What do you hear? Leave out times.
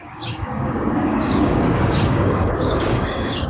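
Small birds chirping in short, scattered high calls.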